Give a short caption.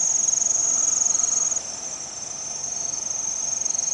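Insect chorus of crickets or katydids: a steady, high-pitched, unbroken drone.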